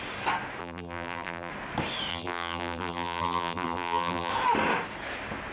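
Electric drill spinning up and boring into a gas stove control knob for about three seconds, then stopping abruptly; a few sharp clicks of the knob being handled come before it.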